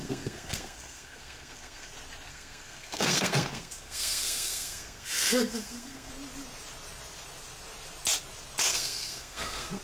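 A man crying, with a breathy sob and a short wavering whimper about four to six seconds in. Sharp knocks and thuds, the loudest a cluster just before three seconds in and two more snaps about eight seconds in.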